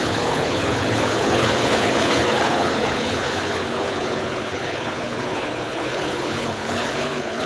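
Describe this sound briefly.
A pack of dirt late model race cars running at racing speed around a dirt oval. Their V8 engines make a loud, continuous drone that swells several times as cars pass the near turn.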